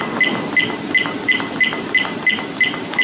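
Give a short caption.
SJCAM 5000x Elite action camera beeping at each button press as its setup menu is scrolled: two single beeps.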